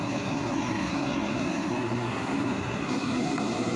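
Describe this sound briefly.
JCB 3DX backhoe loader's four-cylinder diesel engine running under load while the backhoe arm digs soil.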